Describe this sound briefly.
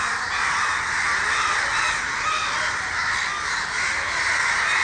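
A large flock of crows cawing continuously, many calls overlapping into a dense, steady din.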